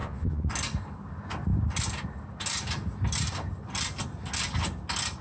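Half-inch Craftsman hand ratchet with a 14 mm socket clicking in a steady run, about three clicks a second, as it is swung back and forth to back off an exhaust bolt that has just broken loose.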